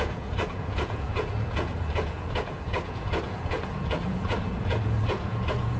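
Engine exhaust stack puffing in a steady beat, about two and a half sharp exhaust beats a second over a low rumble, white vapour blowing out of the pipe with each beat.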